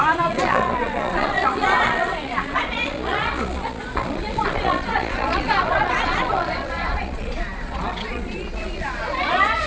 No., Shífēn St, New Taipei City - Soundwalk